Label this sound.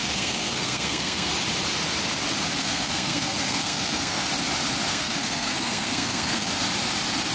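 waterfall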